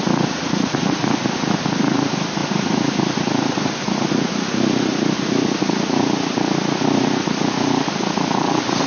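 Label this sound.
cat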